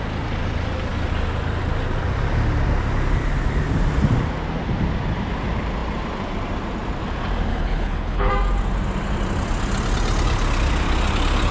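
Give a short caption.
City street traffic.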